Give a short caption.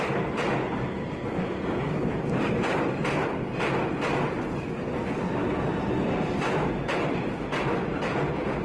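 New York City subway train pulling out of the station and running past at close range.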